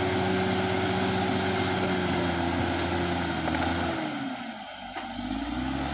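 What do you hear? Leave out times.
Caterpillar D6R XL bulldozer's diesel engine running hard while the dozer pushes brush and felled trees, its note dipping and recovering several times as the blade takes load.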